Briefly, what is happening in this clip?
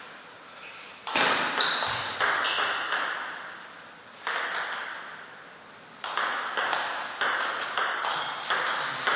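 Table tennis rallies: the ball clicks off the rackets and the table in quick back-and-forth exchanges, each hit ringing briefly. Several points are played, with short pauses between them.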